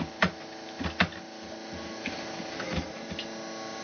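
A few sharp clicks and knocks of a push-button cabinet lock and its wooden door or drawer being worked, four close together in the first second and a half and one faint click near 3 s.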